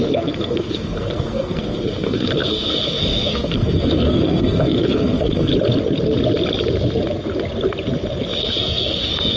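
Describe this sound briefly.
Scuba breathing through a regulator underwater.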